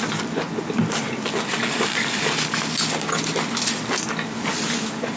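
Soft, scattered clicks and rustles of hands handling a paper napkin and crab legs at a table, over a faint steady hum.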